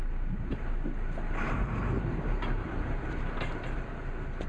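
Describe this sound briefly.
Steady low rumble of a boat's engine running.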